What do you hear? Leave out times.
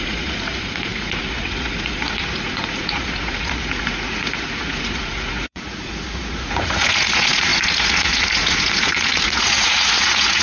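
Food frying in oil in a frying pan.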